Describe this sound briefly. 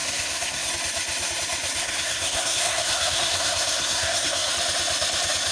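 Honda Click 125i scooter's single-cylinder engine running with the CVT cover off, the belt and pulleys of the transmission turning with a steady noise that is not normal.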